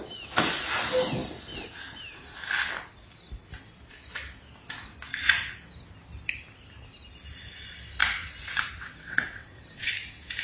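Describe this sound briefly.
Hands handling stuffed balloons: scattered rustles, clicks and taps as the filling is pulled out into a plastic bowl and the next balloon is picked up.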